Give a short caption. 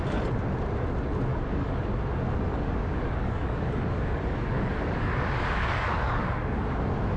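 Steady rumble of wind and road noise on a camera riding on the nose of a moving velomobile.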